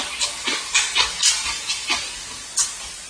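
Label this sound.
chewing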